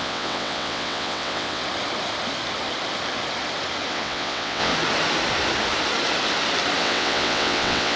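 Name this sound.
river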